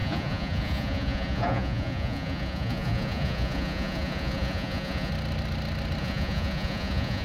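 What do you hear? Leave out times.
John Deere 410L backhoe loader's diesel engine running steadily while the backhoe boom is worked.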